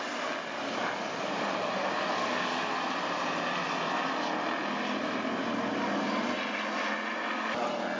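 A pack of dirt-track street stock race cars with V8 engines running together around the oval in a loud, steady engine drone.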